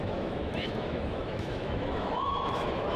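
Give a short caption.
Live ringside sound of a boxing bout in a large, echoing hall: voices shouting and calling out, with repeated sharp thumps from the ring.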